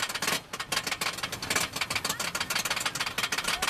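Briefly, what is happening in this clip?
Wooden roller coaster train being hauled up its lift hill: the lift chain running with a rapid, continuous clacking of the anti-rollback ratchet.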